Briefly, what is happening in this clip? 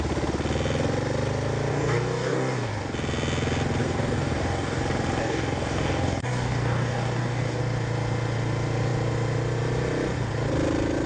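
Kawasaki KLR650's single-cylinder four-stroke engine running while the motorcycle rides along.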